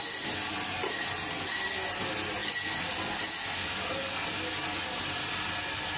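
Meat band saw running steadily, its blade cutting through a frozen lamb leg and bone: an even, continuous noise with a low motor hum underneath.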